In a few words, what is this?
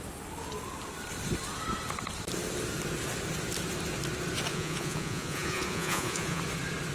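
engine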